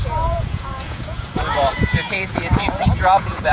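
Indistinct distant voices calling out across an outdoor soccer field, with several dull low thumps in the second half and a steady low rumble underneath.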